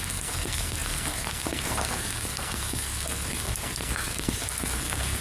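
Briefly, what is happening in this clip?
Steady rainfall: a continuous hiss dotted with many separate drop hits, a few of them louder.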